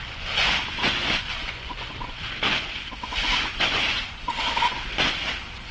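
Blue plastic tarp crinkling and flapping as it is shaken and waved in the air, with several sharp rustles.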